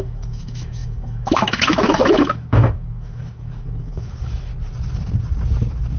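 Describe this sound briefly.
A cloth scrubs metal polish over a steel knife blade.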